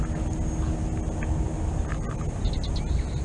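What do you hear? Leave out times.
Wind rumbling on the microphone.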